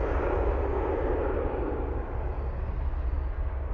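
Airbus A320neo's geared turbofan engines at takeoff power during the runway roll: a steady jet engine sound over a heavy low rumble, easing slightly towards the end.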